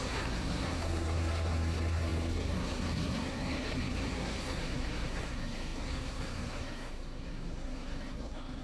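Bell 427 twin-turbine helicopter flying away after take-off. Its steady low rotor beat and engine noise fade as it climbs off; the low beat drops out about halfway through.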